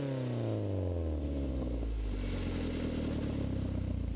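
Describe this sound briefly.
2004 Mazda3's four-cylinder engine heard through a Mazdaspeed3 cat-back exhaust with a race pipe in place of the catalytic converter. It idles.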